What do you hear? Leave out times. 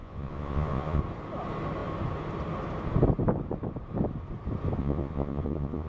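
Wind buffeting the microphone in uneven gusts over a low distant rumble, likely a freight train running across a steel truss railway bridge. A faint steady whine sits underneath.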